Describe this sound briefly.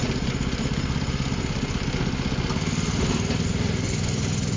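Go-kart's Predator 212 single-cylinder four-stroke engine running steadily while the kart is driven down the street, with rushing wind noise on the microphone that comes and goes.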